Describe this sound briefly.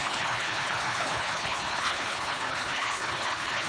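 Model train running steadily along the track: an LMC 4-4-0 model locomotive hauling coaches, giving an even, continuous running noise of its drive and wheels on the rails.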